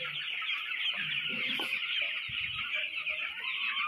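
A large flock of young broiler chicks, about twelve days old, peeping and chirping continuously in a dense chorus of short high calls. A single sharp click sounds about one and a half seconds in.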